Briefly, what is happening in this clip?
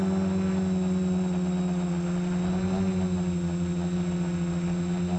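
F450 quadcopter's four electric motors and propellers whining steadily, heard through its onboard camera.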